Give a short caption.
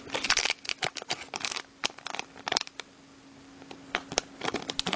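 A small cardboard blind box being opened by hand: packaging scraped, torn and crinkled.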